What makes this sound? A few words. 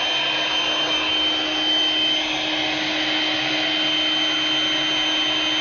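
electric motor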